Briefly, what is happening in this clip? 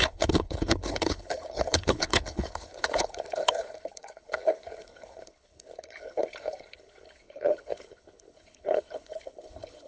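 Muffled water sloshing and gurgling heard through a camera underwater, with a steady hum throughout.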